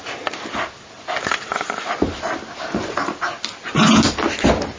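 Spoodle (cocker spaniel–poodle cross) playing frantically on a rug, snuffling and panting in short irregular bursts, the loudest about four seconds in.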